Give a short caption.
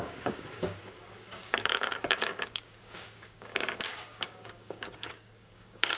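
Small metal motor parts clicking and clinking as they are handled by hand, in irregular sharp taps over a steady workshop hum.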